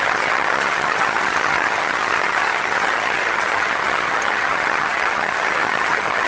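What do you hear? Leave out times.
An audience applauding.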